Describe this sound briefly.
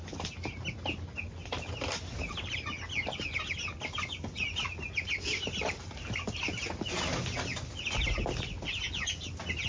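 A flock of young white broiler chickens peeping and clucking, many short high calls at once, with rustling in the straw and occasional wing flaps.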